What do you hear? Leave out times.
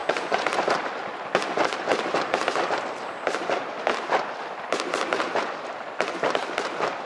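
Aerial fireworks display crackling.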